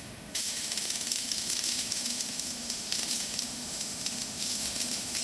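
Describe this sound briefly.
MIG welding arc buzzing and crackling.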